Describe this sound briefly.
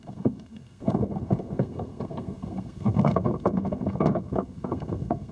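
Handling noise from a camera pole as it is moved about.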